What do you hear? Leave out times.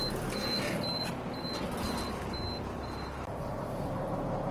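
Scattered knocks and clatter.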